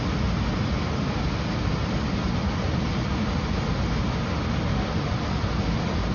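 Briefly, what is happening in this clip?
A loud, steady rushing roar inside an Airbus A321 cabin: air streaming past the hole blown in the fuselage, mixed with engine noise.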